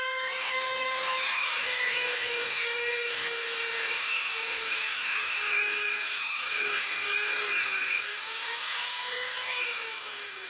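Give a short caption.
Electric hand planer running as it shaves the bottom edge of a wooden door that had swollen in the rainy season and was sticking.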